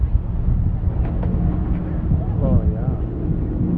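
Wind rumbling on the camera microphone over a steady low hum, with a faint voice briefly about two and a half seconds in.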